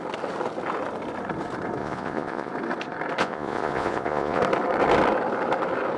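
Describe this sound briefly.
Skateboard wheels rolling over concrete pavement in a loud, steady roar for most of the stretch, broken by sharp wooden clacks of pops and landings.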